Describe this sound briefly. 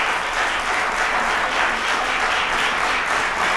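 The last handbell notes die away.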